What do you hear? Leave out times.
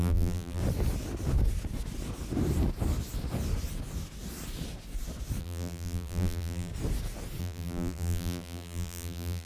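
Blackboard duster wiping chalk off a chalkboard in repeated rubbing strokes.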